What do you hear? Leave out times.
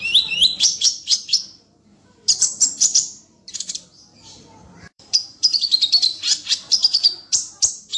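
A konin songbird singing nonstop in loud, rapid, high-pitched trills and chattering bursts.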